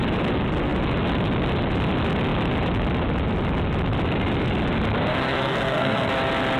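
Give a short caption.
Radio-controlled model Sopwith Camel in flight, heard from its onboard camera: a loud, harsh, even rush of engine, propeller and airflow noise.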